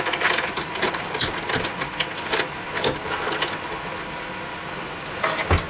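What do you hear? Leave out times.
Clicks and knocks as a workpiece is handled and fitted onto a wood lathe.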